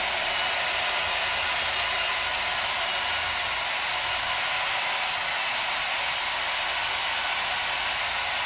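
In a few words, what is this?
power tool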